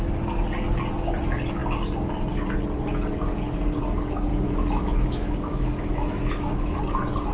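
Hot spring water trickling and dripping into a glazed ceramic pot bath, many small irregular drips over a steady low hum.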